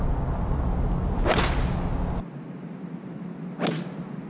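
Golf 7-iron swung through and striking the ball off the tee: a swish ending in a sharp click about one and a half seconds in. The same crisp strike sounds again, fainter, a little after the middle.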